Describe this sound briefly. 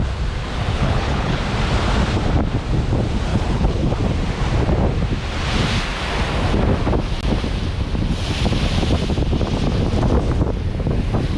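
Cable car gondola running into its station: a low rumble with a steady hum and several sharp clanks.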